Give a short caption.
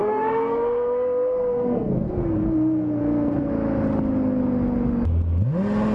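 Lexus LFA's V10 engine: a low idle with two quick blips.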